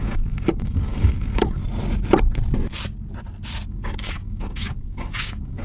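Steel knife slicing through packed kinetic sand: a sharp click on the first cut and three more sharp ticks over the next three seconds. Then comes a run of short grainy scrapes, about one every half second, as a fork pulls the cut pieces of sand apart.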